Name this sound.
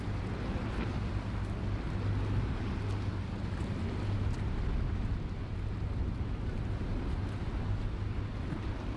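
motor yacht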